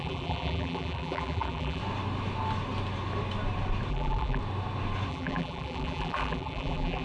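Motorcycle engine running steadily, with scattered light clicks and one sharp click about six seconds in.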